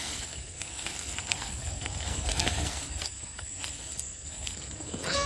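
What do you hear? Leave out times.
Leaves and vines rustling as ivy gourd leaves are picked by hand from a tangle of weeds.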